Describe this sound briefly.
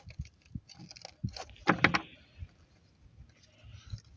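Scattered knocks, scrapes and rustles of hands working on the floor of a wooden boat.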